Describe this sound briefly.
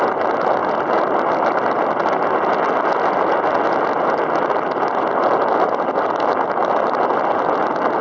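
Steady, even rushing noise of wind and water around a kayak on choppy open water.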